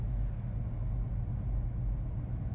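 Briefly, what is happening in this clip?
Steady low engine drone and road noise inside the cab of a truck driving along at an even speed.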